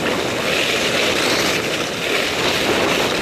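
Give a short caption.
Wind rushing over the microphone during a fast ski descent, with the skis scraping over packed snow. The sound swells and eases as the skier turns.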